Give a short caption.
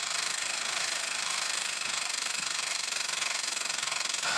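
Excavator-mounted hydraulic telescopic drill rig (Morath TBT-AK33) running, its hammer drilling a self-drilling anchor, a loud steady mechanical noise.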